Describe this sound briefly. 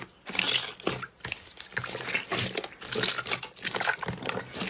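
Hands squeezing and kneading slime, making wet, sticky squelching sounds.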